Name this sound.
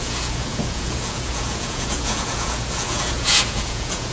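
pencil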